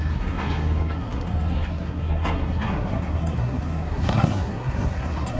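Steady low hum of city street traffic at an intersection, with a few faint clicks and knocks over it.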